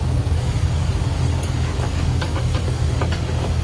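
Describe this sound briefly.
Wrench working on a car's suspension adjuster during a wheel alignment.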